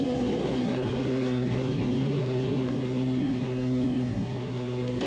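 Kubota KX018 mini excavator's diesel engine running steadily at an even pitch, with a single short click near the end.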